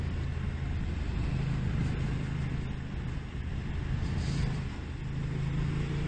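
Motorcycle engine running steadily while riding at road speed, heard from on board with wind rush over the microphone.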